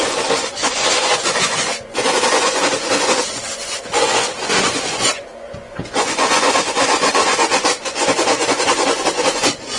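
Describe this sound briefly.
Sanding block rasping back and forth along the cut edge and corners of a glass pane in repeated strokes, rounding over the sharp edge.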